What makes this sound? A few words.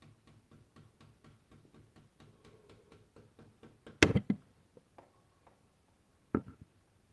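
knocking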